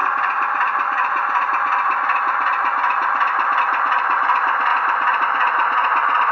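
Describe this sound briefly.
Model diesel locomotive's DCC sound decoder (Legomanbiffo sound file) playing a diesel engine running through the model's small on-board speaker, a steady, even beat that grows slowly louder as the locomotive comes closer.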